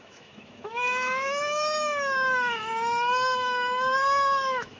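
Tabby cat giving one long, drawn-out meow of about four seconds, starting about a second in, its pitch wavering with a dip partway through before it cuts off.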